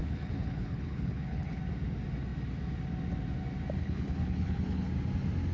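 Diesel locomotive engine running as the locomotive moves slowly toward the crossing. A steady low rumble that grows a little louder in the second half.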